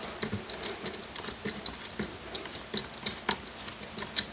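Folding hex key turning a small machine screw into a metal robot-arm frame: a run of light, irregular metallic clicks and ticks, about four or five a second.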